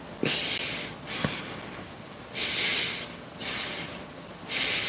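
A man breathing out hard in about four hissy puffs, each under a second, as he fights down the strong taste of stinky tofu he has just eaten. There is a short click about one and a half seconds in.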